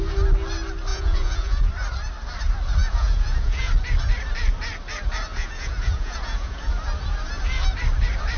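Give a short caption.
A flock of geese honking continuously over a heavy rumble of wind buffeting the microphone.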